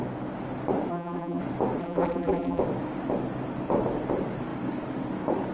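Marker pen writing on a whiteboard: a string of short, separate strokes and taps, about two a second, over a low steady hum.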